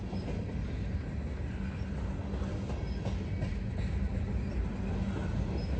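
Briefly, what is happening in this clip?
Norfolk Southern freight train's cars rolling past: a steady, loud rumble of steel wheels on rail, with scattered clacks over the joints.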